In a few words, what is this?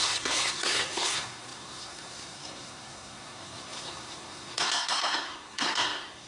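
stirring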